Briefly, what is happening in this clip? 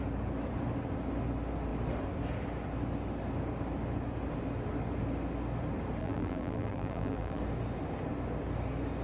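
Powered press of a guided-bend test jig running with a steady mechanical drone as its plunger slowly bends a MIG-welded steel test strip into a U for a root bend test.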